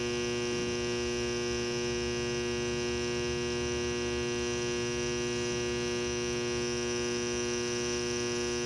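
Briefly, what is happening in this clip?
Induction bearing heater humming steadily with a loud electrical buzz while it heats a bearing for shrink-fitting onto a shaft; the hum holds unchanged throughout.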